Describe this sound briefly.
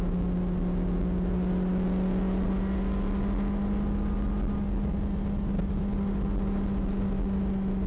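Ferrari F355 Challenge's 3.5-litre V8 running hard on track, heard from inside the cabin. The engine note holds a nearly level pitch through the corners.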